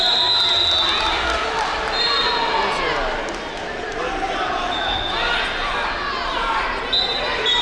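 Referee whistle blasts over steady crowd chatter in a large gym: a long blast of about a second at the start, then shorter blasts a few seconds apart and again near the end.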